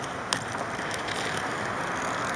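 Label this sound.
car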